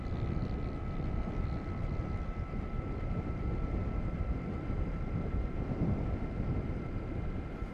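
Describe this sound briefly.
Wind rushing over the microphone and road noise from a vehicle travelling at speed, with a faint steady whine underneath.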